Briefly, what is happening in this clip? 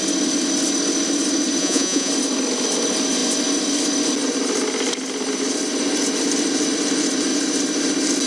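CNC coil winding machine spinning a transformer bobbin as it lays on copper wire. A few clicks and knocks come first.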